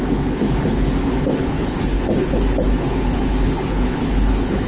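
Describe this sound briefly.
Dry-erase marker writing on a whiteboard: faint scratchy strokes and a few light taps as the marker meets the board, over a steady low hum.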